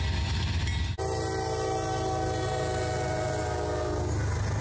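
Diesel freight locomotives running past, with a loud low engine rumble. After an abrupt cut about a second in, a multi-chime air horn sounds one long chord of several notes and stops shortly before the end.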